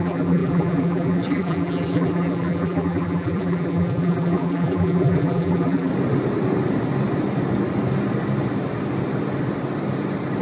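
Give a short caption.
Steady engine and road noise of a moving vehicle, heard from inside its cabin as a constant low hum.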